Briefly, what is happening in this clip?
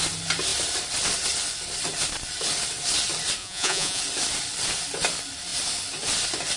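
Onion and tomato sizzling in hot oil in a stainless steel pot, stirred with a long-handled spoon that scrapes and clicks against the pot over a steady frying hiss.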